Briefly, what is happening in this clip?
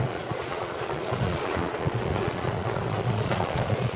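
JR West 281 series 'Haruka' limited express electric train running through the station at speed, close by.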